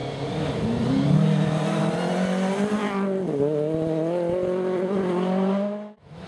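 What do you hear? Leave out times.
Rally cars passing at speed, their engines revving hard, the pitch climbing and dropping back again and again through gear changes. It comes as four separate passes, each cut off abruptly.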